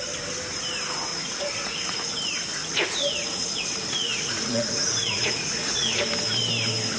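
Whistled human imitation of a crowned eagle's call: a run of short, falling whistles, with one longer, louder swoop about a third of the way in. A steady high chorus of rainforest insects runs underneath.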